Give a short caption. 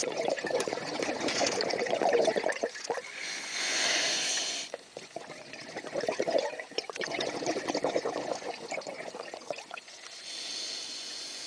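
A scuba diver breathing through a regulator underwater.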